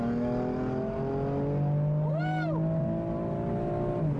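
2018 BMW M4 Competition's twin-turbo straight-six, fitted with a custom titanium exhaust, heard from inside the cabin under hard acceleration: the engine note climbs steadily through a gear, then drops with an upshift near the end. A short voice whoop rises and falls about halfway through.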